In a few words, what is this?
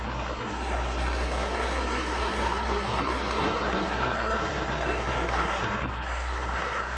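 vehicle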